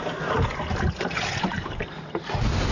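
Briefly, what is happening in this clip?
Water being scooped from the floor of a canoe and tossed out with a cut-off plastic bottle bailer: a run of splashing scoops and pours.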